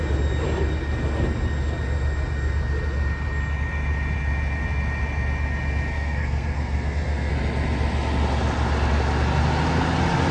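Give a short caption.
Freight train's coal hopper wagons rolling past.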